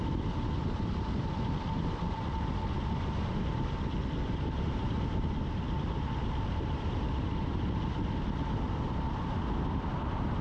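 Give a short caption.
Wind rushing over a handlebar-mounted action camera and road-bike tyres rolling on asphalt during a fast downhill run, a steady rumble with a constant high whine through it.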